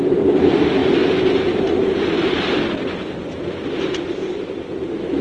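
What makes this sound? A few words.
wind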